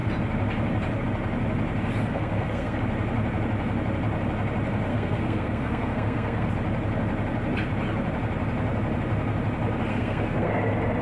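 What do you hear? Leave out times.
KiHa 100 series diesel railcar's engine idling while the train stands.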